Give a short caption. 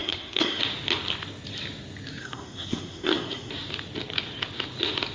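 A person biting and chewing pieces of white slate close to the microphone.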